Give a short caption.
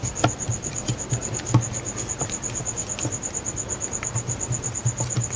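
An insect trilling.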